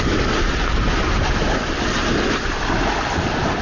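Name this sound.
ocean waves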